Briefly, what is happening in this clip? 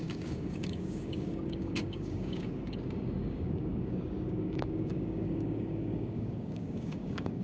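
A car driving, heard from inside the cabin.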